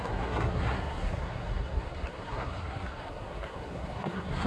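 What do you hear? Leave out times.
Small waves surging and washing around shoreline rocks, with wind buffeting the microphone.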